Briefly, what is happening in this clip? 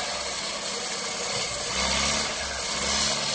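Zetor 10245 tractor's turbocharged diesel engine running under throttle.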